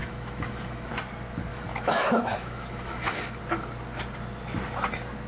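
A man coughs once, about two seconds in. A few faint clicks follow as a component is pressed into a slot on a PC motherboard.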